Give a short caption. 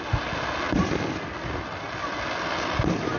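Aerial firework shells bursting: a few sharp bangs.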